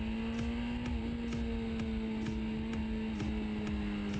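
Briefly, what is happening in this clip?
BMW S 1000 RR's inline four-cylinder engine under way.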